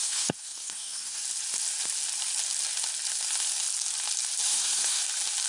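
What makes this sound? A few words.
frying onions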